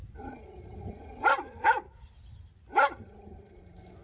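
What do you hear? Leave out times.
A dog barking.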